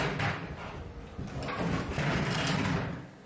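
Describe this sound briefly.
Wooden stool being set down and shifted on the floor.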